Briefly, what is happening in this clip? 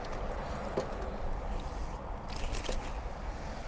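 A landing net being lifted out of the water with a small fish in it.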